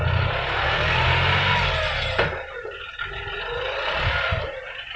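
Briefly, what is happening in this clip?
John Deere 5065E tractor's diesel engine running under load while pulling a seven-disc plough.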